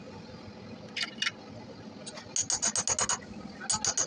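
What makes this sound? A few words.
hand tools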